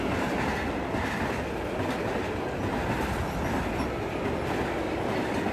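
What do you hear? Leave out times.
Freight train hauled by a DB electric locomotive passing close by, its tank and goods wagons rolling over the rails with a steady clatter and clickety-clack of wheels over rail joints.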